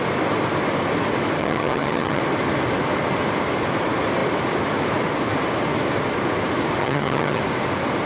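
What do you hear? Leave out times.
Steady heavy rain, a dense even hiss.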